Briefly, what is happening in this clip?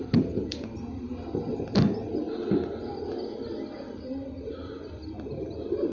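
A hand working inside a wire bird cage to catch a small bird, with a few sharp clicks against the cage wire.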